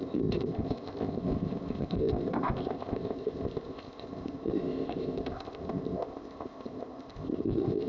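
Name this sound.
water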